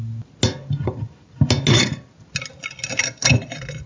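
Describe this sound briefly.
Rusty cast-iron coin bank parts being handled and worked with pliers and a screwdriver.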